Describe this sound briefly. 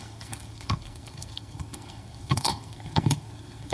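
Pit bull gnawing and crunching on a beef bone.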